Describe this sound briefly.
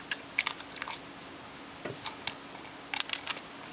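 Irregular small clicks and taps of a Maglite AA flashlight being handled and put back together, its metal barrel and small parts knocking and clicking against each other.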